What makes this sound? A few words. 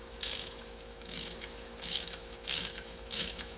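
ratchet wrench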